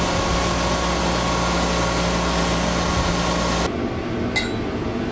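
CNC milling machine cutting a timascus plate under flood coolant: the spindle and coolant spray give a steady hiss with a steady whine underneath. It stops abruptly about three and a half seconds in, and a single light clink follows.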